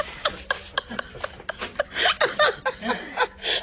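Several people stifling laughter in short, quick snickers and giggles, with brief clicks from the phone being handled.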